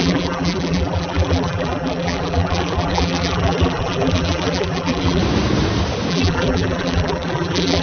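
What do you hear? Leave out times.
Freight cars of a Norfolk Southern train, boxcars and hoppers, rolling past at steady speed. Their steel wheels keep up a constant rumble, with clicks as they run over the rail joints.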